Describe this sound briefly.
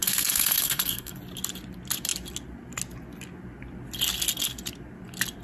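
Rustling and clicking handling noise as a wooden toy subway car is turned over in the hands. It comes in short bursts, with a few longer stretches of rubbing.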